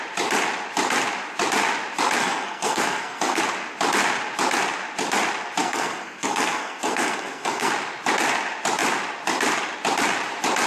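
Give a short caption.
Squash ball volleyed rapidly in a figure-of-eight drill.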